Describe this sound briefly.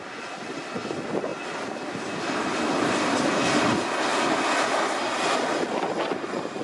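Airbus A320's CFM56 jet engines at take-off thrust.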